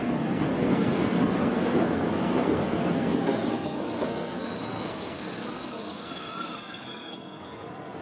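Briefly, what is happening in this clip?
A passenger train running along the platform.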